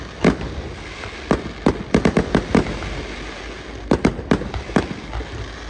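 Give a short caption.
Fireworks display: a rapid barrage of aerial firework bursts.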